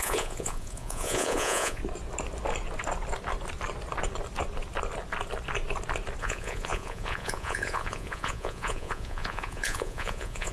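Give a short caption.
Close-miked eating of spaghetti and Chinese glass noodles in basil pesto: wet chewing with many small irregular clicks.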